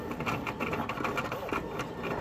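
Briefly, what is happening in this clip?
PCUT vinyl cutting plotter running, its carriage and blade cutting black sheet material on the roller: a steady motor whine that keeps shifting in pitch, with rapid ticking.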